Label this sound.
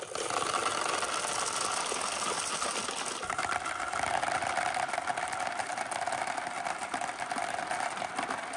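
marbles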